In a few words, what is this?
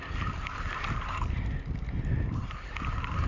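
fishing reel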